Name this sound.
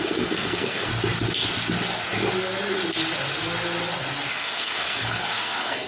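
water tap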